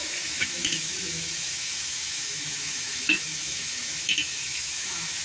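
A few faint sharp taps as a hand tears a piece of omelette on a stainless steel plate: one about half a second in, a clearer one about three seconds in, and a quick double tap a second after that.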